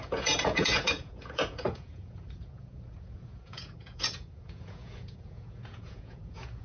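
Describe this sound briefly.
Metal clinking and rattling of nuts, bolts and a steel backer plate being fitted and worked against a wooden rafter: 3/8-inch Grade 8 bolts for a permanent roof anchor.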